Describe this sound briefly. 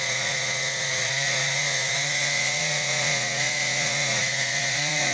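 Stihl MS 250 two-stroke chainsaw at full throttle cutting through a split ash log.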